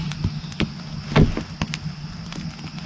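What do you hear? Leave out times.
Scattered knocks and clacks of wood being struck and handled at a campfire site.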